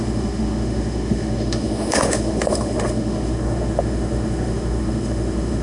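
Low, steady room hum with a few small sharp clicks a little over two seconds in.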